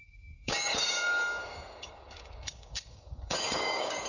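A shot timer beeps, then a Smith & Wesson M&P 40 .40 S&W pistol fires twice in quick succession at steel targets that ring after each hit. A few sharp clicks of a magazine change follow, then another shot rings steel again near the end.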